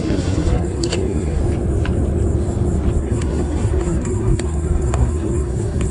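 A boat motor running steadily: a low rumble with a constant hum, and scattered light clicks and taps.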